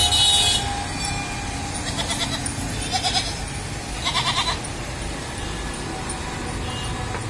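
Young goats bleating a few times with short, quavering calls over the steady rumble of passing road traffic.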